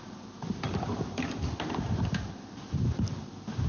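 Scattered light clicks and a few soft low thumps from an actor moving about a stage and handling a canister vacuum cleaner, which is not running.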